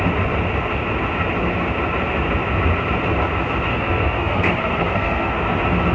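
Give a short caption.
Tobu 8000 series electric commuter train running, heard inside the passenger car: a steady rumble of wheels and running gear with a faint steady whine.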